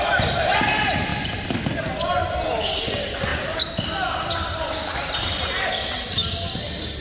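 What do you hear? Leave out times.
Basketball game on a hardwood gym floor: the ball dribbled and bouncing in short repeated thuds, mixed with voices of players and spectators calling out, all echoing in a large gymnasium.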